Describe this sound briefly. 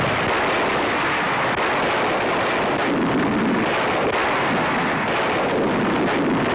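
Sustained din of a battleship's anti-aircraft guns firing together on an old newsreel soundtrack.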